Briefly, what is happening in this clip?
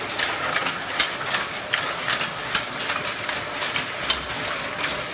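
Crimped wire mesh weaving machine running: a steady, dense clatter of rapid mechanical clicks from the loom as it weaves wire mesh.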